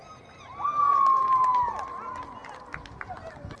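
A loud, high-pitched shout held for about a second, gliding slightly down, rising over the outdoor background noise of a football pitch with scattered short knocks.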